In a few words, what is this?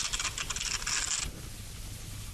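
crackling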